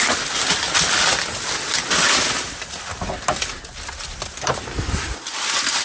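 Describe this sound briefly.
Slow footsteps crunching over debris.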